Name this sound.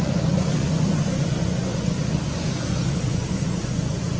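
vehicle engine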